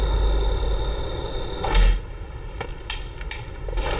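Low steady background with a single dull thump about two seconds in, followed by a few light clicks.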